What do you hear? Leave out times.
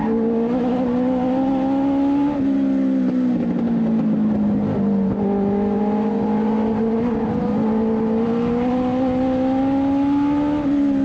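Race car engine heard from inside the cockpit under racing load.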